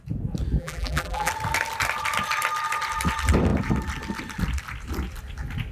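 An audience applauding, a dense patter of clapping hands. A steady high tone sounds over the clapping for about three seconds, beginning a little over a second in.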